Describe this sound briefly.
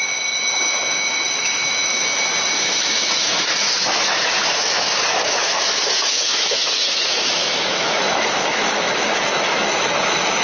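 Prussian P8 steam locomotive running tender-first past at speed.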